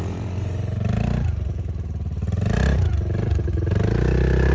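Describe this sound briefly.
Small four-stroke engine of a Yamaha youth ATV revving up as the quad pulls away, easing off.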